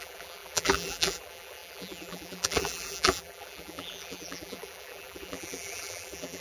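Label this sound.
outdoor ambience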